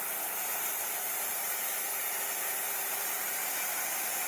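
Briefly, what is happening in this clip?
Kubota diesel engine of a Wood-Mizer portable band sawmill running steadily.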